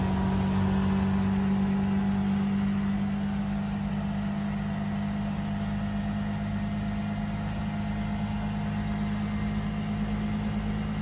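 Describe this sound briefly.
Small engine of a mototaxi, a three-wheeled motorcycle taxi, heard from inside the cab as it drives along, a steady loud hum whose pitch rises and falls with speed.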